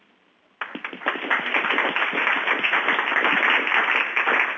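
Audience applauding. The applause starts suddenly about half a second in and begins to die away near the end.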